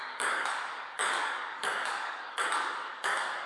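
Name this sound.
table tennis ball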